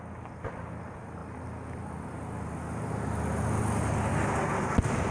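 Aerial firework shells bursting: two sharp bangs about five seconds in, less than half a second apart, the first the louder. Under them, a rushing noise swells over a few seconds and then eases off.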